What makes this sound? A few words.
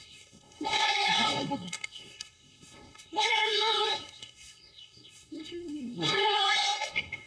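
goat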